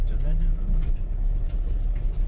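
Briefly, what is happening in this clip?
Steady low rumble of a car driving slowly over a bridge deck and rough dirt road, heard from inside the cabin.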